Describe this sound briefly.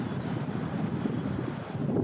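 Steady outdoor background noise like distant traffic.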